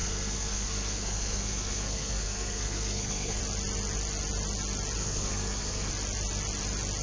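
Steady electrical hum with a constant high-pitched whine and hiss: line noise from the recording equipment, with no speech.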